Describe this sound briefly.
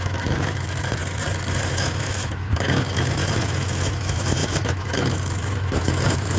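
A wood lathe's motor hums steadily while a hand-held turning tool scrapes and cuts into the spinning wooden blank, cutting grooves and throwing off shavings.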